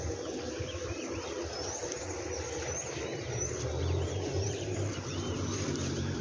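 Birds chirping again and again in short arched calls, over a steady low rumble that grows louder about four seconds in.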